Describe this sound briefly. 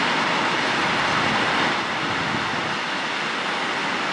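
Freight train of loaded log wagons rolling past, a steady rushing noise of wheels on rails.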